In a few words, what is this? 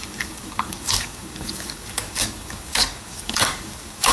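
slime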